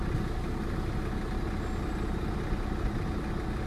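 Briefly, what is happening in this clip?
Mercedes-Benz O405N2 city bus engine running at low revs.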